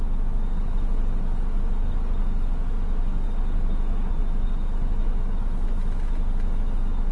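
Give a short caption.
Diesel engines of large Hitachi hydraulic excavators and dump trucks running together in a steady low rumble.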